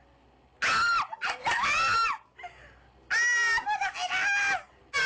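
A man's very loud, high-pitched squeals, about five or six short shrieks in quick clusters, as he gushes with excitement.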